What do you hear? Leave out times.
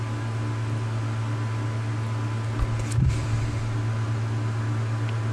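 Steady low hum of a quiet room with computer noise.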